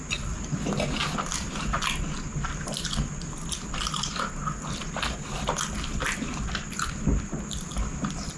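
Close-miked chewing and lip-smacking of a mouthful of chicken kottu roti, with fingers picking at the pile of food: a string of irregular short, wet clicks.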